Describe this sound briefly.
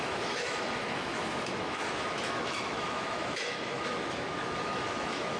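Factory-floor din of a robotic body-shop assembly line: a steady dense rumble and hiss with a thin steady whine running through it, broken by sharp metallic clicks and clanks.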